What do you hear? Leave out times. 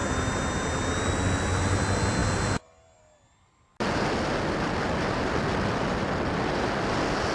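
Onboard-camera recording of an FMS Cessna 182 RC model plane taking off and flying: a loud, steady rush of wind and the electric motor and propeller.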